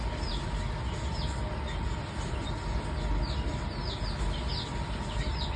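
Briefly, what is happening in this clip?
Many short, high chirps from a small animal, falling in pitch and repeated irregularly, over a faint steady hum.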